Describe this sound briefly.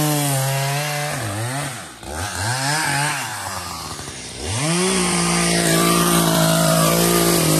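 Chainsaw revving and cutting, its pitch sagging under load in each cut and climbing again as it frees.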